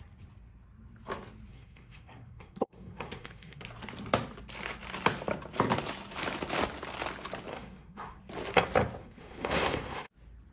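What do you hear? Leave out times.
Hands repotting a plant: potting mix rustling and crunching as it is pushed and pressed into a terracotta pot, with crinkling and light knocks.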